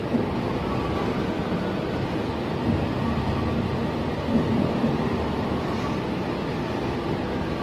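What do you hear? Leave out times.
Cabin sound of a New Flyer XN60 articulated bus on the move, with its Cummins Westport ISL G natural-gas engine running under the road noise. The engine note rises and falls several times.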